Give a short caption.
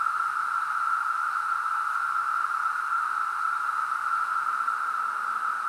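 Chorus of 17-year periodical cicadas: a steady, unbroken drone at one middle pitch.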